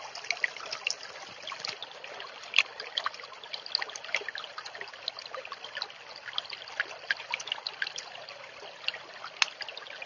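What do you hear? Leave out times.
Small rocky stream trickling and babbling steadily.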